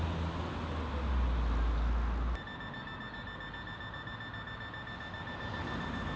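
A car driving past on the street with a low rumble, cut off suddenly about two and a half seconds in. After that a steady high-pitched whine sounds over faint background hiss.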